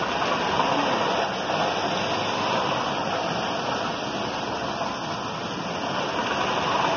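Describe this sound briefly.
Lionel toy freight train running on three-rail tinplate track.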